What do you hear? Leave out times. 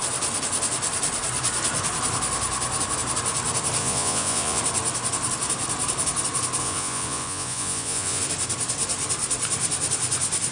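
Coloured pencil shading lightly on paper in quick, even back-and-forth strokes, a soft, steady scratching rhythm.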